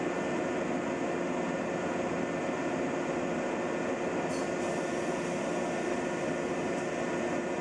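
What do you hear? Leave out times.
Electric trains standing at a station platform with their onboard equipment running: a steady hum made of several held tones over an even rumble.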